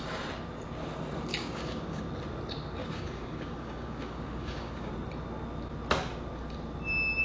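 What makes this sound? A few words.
water bottle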